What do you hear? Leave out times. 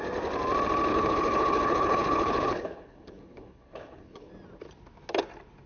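Electric sewing machine running a straight stitch through fabric layered on wadding, in about four runs that each speed up to a steady pace and stop suddenly. There are small clicks and knocks in the pauses between runs.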